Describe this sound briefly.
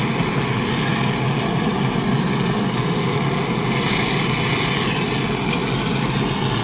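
Twin-tip brazing torch burning with a steady hiss as it heats a refrigerator compressor's copper suction stub, softening the pipe end so the suction line can be fitted.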